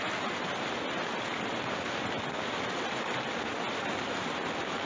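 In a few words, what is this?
rain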